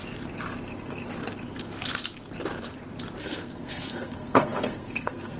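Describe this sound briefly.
Cutlery clinking and scraping against bowls and plates during a meal of instant noodles, in many short irregular clicks, with some biting and chewing.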